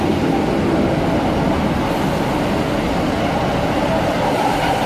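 Northern Class 156 Sprinter diesel multiple unit drawing into the platform: its underfloor diesel engines and wheels on the rails making a steady, loud running noise as the coaches pass close by.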